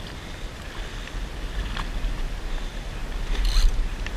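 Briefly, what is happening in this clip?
Sea chop slapping against a drifting jetski's hull, with a few sharper splashes and knocks.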